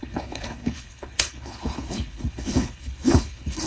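Soft rustles and small irregular clicks of hands handling the laces of a pair of leather sneakers, with a sharper click about a second in.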